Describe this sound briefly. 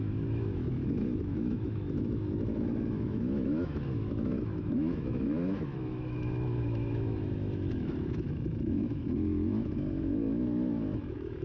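Dirt bike engine racing through a hare scramble course.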